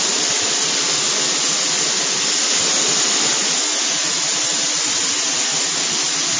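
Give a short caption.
Pulverizer machine running.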